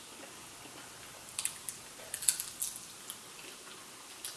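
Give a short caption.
A person eating fried shrimp and chicken wings close to the microphone: wet chewing and biting.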